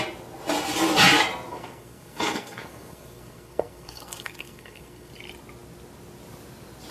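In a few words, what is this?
liquid pouring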